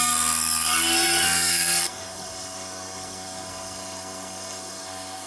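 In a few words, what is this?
grinder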